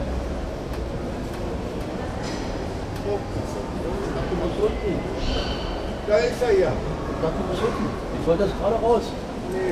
28.06.2009 16:50, ostbahnhof entry hall, coversation at the waiting room about various aspects of life (& death)